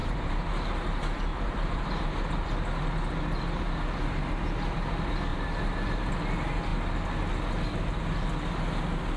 Recorded from hotel balcony in the morning.